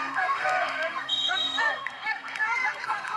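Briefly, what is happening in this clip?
Many high voices shouting and yelling over each other, from the sideline crowd and players at a youth football game.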